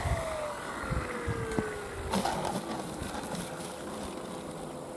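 Electric motor and propeller of a Dynam Waco radio-controlled biplane winding down as it lands, a thin whine falling steadily in pitch, with a brief scuffing noise about two and a half seconds in as it touches down on the grass. Low gusts of wind rumble on the microphone early on.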